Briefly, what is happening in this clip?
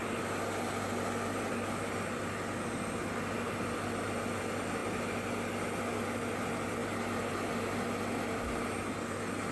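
Hand-held hair dryer running steadily, a motor hum with rushing air, blowing on a puppy's wet fur.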